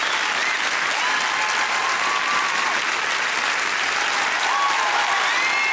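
Large ice-arena audience applauding steadily, with a few cheers rising above the clapping.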